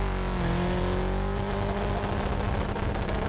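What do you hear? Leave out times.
Volvo 740 16V turbo engine revved hard for a burnout on an uphill start.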